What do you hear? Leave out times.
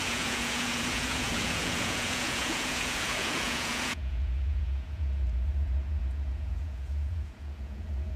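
Fast-flowing stream rushing over rocks: a steady, full hiss of water.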